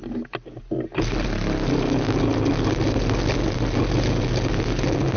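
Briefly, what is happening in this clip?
Sharp clicks of the handlebar camera mount being handled.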